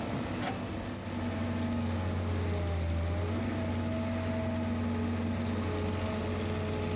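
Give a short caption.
Excavator's diesel engine running steadily, heard from inside the cab: a constant low hum with a whining tone over it that dips in pitch briefly a couple of times as the arm and bucket work.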